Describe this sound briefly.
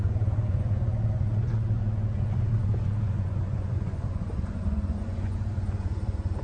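2002 Chevrolet S-10 pickup's engine idling steadily, a low even hum with a fast, regular pulse.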